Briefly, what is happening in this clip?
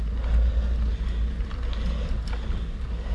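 Wind buffeting the microphone during a bicycle ride, a steady low rumble, with faint clicks and rattles from the bike over the road.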